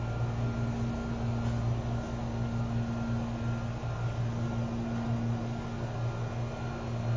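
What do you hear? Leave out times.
Jomo Electric Railway 700-series electric train (ex-Keio 3000 series), heard from inside the passenger car.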